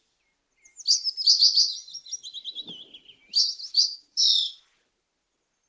Ulkokarvo, Hailuoto, Finland - Birds in Ulkokarvo
Birds singing on a calm summer day in Ulkokarvo. Zoom H5 with default X/Y module. Wind, noise and gain adjusted in post.
Manner-Suomi, Suomi, 23 May 2020, 11:00